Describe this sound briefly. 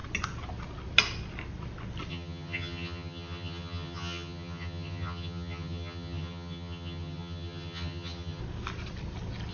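A person chewing soft food.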